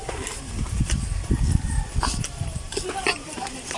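Footsteps of people walking down a concrete walkway, irregular steps over a low rumble on the microphone.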